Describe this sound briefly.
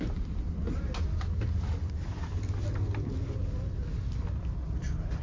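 Steady low rumble inside a passenger train car, with scattered knocks, clicks and rustling from someone climbing the car's stairs and moving through the vestibule.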